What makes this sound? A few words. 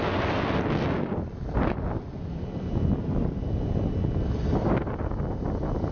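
wind noise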